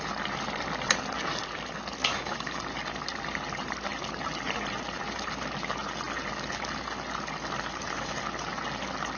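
Pot of ground beef and vegetable stew in tomato broth boiling, a steady bubbling, with a few light clicks of a spoon against the pot.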